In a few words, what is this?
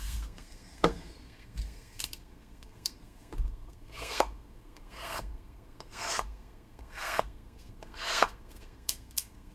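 hands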